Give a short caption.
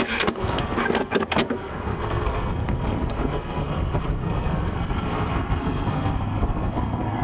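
Steady outdoor rumble of road traffic.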